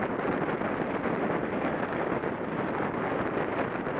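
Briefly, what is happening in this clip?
Steady rush of wind over the camera's microphone from a track bicycle riding at about 28 mph in a paceline on a wooden velodrome track, with the tyres' rolling noise mixed in.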